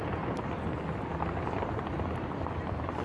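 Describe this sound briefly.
Large fireworks display going off.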